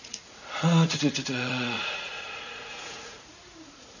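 Mostly a man's drawn-out hesitant 'uh', with a couple of faint sharp clicks just before it and a faint steady rustle after it.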